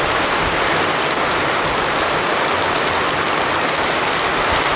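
Steady hiss of a snowstorm outdoors, with a fine, faint patter of falling snow.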